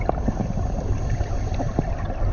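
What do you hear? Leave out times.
Underwater sound on a scuba dive: a steady low rush of water and current against the camera housing.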